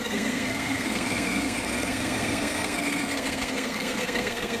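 Electric motor of a homemade plug-in electric bicycle running, a whine whose pitch slowly rises and falls as its speed changes, over a steady rushing mechanical noise.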